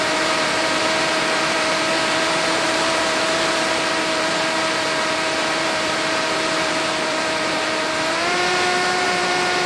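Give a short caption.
Electric motor and pusher propeller of an FX-61 flying wing, recorded by the onboard camera in flight: a steady whine with a rush of wind noise.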